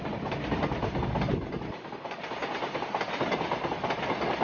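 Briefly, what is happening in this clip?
Freight train of BCNA covered wagons passing at speed: a steady loud rumble of steel wheels on rail with a rapid clickety-clack over the rail joints.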